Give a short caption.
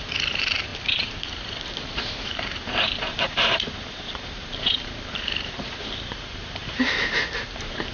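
A young cat nibbling and chewing on fingers held close to the microphone: soft, irregular clicks and rustles that come in scattered bunches with quieter gaps between.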